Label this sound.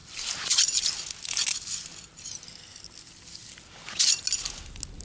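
ice scoop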